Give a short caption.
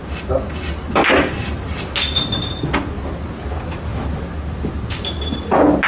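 Carom billiard balls and cue: a few short, sharp knocks and clicks as the cue tip strikes the cue ball and the balls touch on a short shot.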